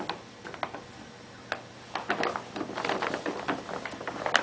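Brown paper bag crinkling and rustling as a puppy and a cat paw and nose into it, in short spells of crackling, busiest in the middle, with one sharp crackle near the end.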